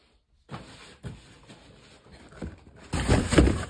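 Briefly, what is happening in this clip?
Plastic-wrapped clothing and cardboard box flaps being handled while packing a box: irregular crinkling, rustling and scraping, with a few thumps.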